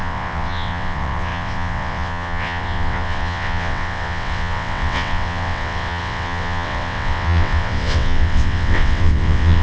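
Wind rumbling on the action camera's microphone, with a few light handling knocks, growing louder over the last couple of seconds.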